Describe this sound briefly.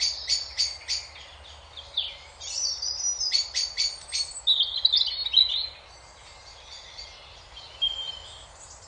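Songbirds singing: phrases of chirps and quick trills, with short pauses between bursts, over a faint steady background hiss.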